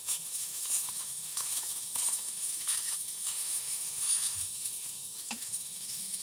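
Steady hiss of a portable gas canister stove burning under a pot, with spoons clinking and scraping on plates and metal mess tins.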